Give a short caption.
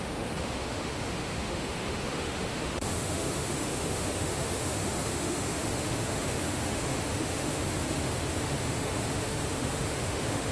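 Small waterfall rushing steadily as the stream pours through a narrow carved rock channel into a pool.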